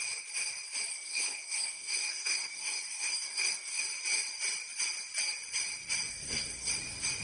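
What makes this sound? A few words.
sleigh bells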